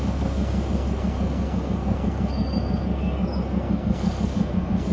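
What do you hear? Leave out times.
Narrow-gauge NDM6 diesel locomotive's engine running with a steady throbbing hum as the locomotive moves slowly along the track up to its coach.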